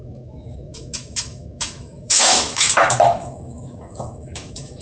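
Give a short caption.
Homemade popsicle-stick rubber band gun firing: a few light clicks as the trigger mechanism is worked.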